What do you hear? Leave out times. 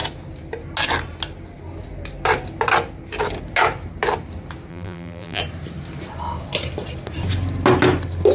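Steel spoon clinking, knocking and scraping against a clay curry pot as ground coconut paste is scraped in and stirred through the curry, in irregular taps throughout.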